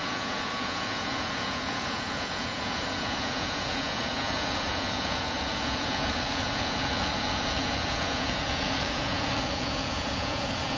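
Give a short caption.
Home-built jet engine running at high power with a steady loud roar and whine.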